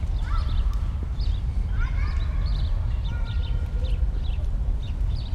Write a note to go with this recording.
place revisited, on a sunny early autumn Sunday, kids playing, early afternoon ambience at Gropiushaus, (Sony PCM D50, DPA4060)